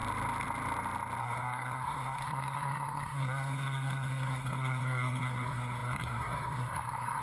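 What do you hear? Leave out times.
Motorcycle engine running while riding through city traffic.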